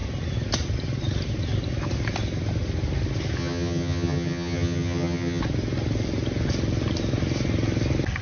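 A steady low engine hum, some motor running, that cuts off abruptly near the end, with a few faint clicks over it.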